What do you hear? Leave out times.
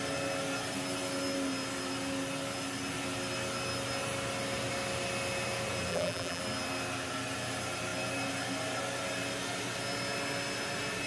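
Vacuum cleaner running steadily: a constant motor hum with several steady pitched tones over the rush of airflow.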